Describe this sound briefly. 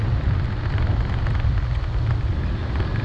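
Vehicle driving through heavy rain: a steady low rumble of engine and road with an even hiss of rain and wet tyres.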